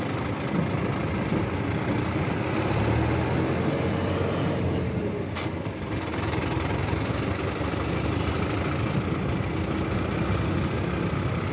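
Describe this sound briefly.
Mahindra Arjun 605 DI tractor's turbocharged diesel engine running steadily while the tractor drives along a road, heard from the driver's seat.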